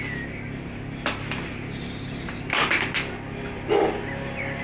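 Paper flour bag crinkling in a series of sharp crackles as flour is tipped out of it into a plastic mixing bowl on a kitchen scale. A dog barks once about four seconds in.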